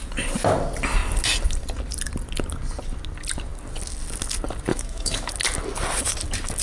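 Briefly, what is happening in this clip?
Close-miked eating: two people chewing and biting into masala instant noodles, boiled eggs and fried cauliflower pakoda, with irregular wet smacks and crunches and a few louder bites.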